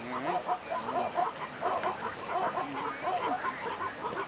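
Plains zebras barking: a steady run of short, repeated yelping calls, about two to three a second.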